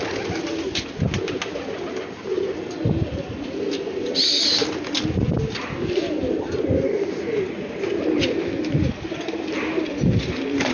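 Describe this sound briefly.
A flock of domestic pigeons cooing continuously, a steady low warbling, with a few short thumps scattered through it.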